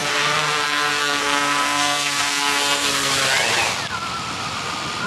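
V-Coptr Falcon bi-copter drone's two propellers running close by: a steady hum of several tones. About three and a half seconds in the pitch sweeps up and back and the sound drops as the drone sits on the pavement with its props still turning, and near the end a whine falls in pitch as the motors slow.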